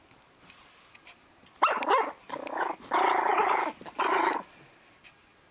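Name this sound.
puppy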